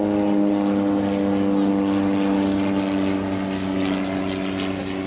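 A propeller-driven aircraft flying past, a steady engine drone that slowly drops in pitch and fades toward the end.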